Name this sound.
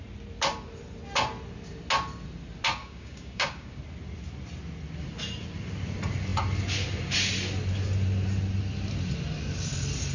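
hammer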